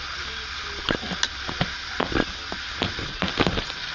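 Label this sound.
cat play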